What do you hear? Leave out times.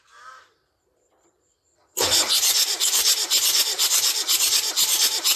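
Land Rover 12J 2.5-litre diesel being cranked on the starter with the glow plugs out during a compression test on cylinder four.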